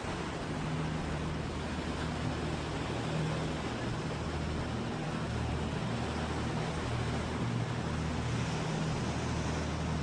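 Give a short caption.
Rushing surf, boat wake spray and wind on the microphone.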